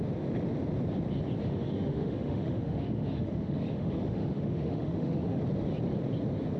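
Hurricane-force wind buffeting the microphone: a loud, steady, low rumble.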